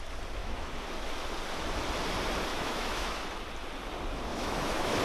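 Sea waves washing onto a beach, surging about two seconds in and again near the end, with wind rumbling on the microphone.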